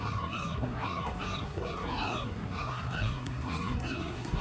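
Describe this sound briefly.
A flock of birds calling at once.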